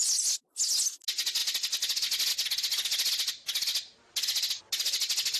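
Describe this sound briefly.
Sparrows chirping in a loud, rapid, almost unbroken stream of short chirps: a recorded lure call for trapping sparrows.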